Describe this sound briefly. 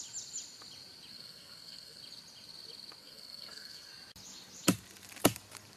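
Palm tubers being chopped with a blade.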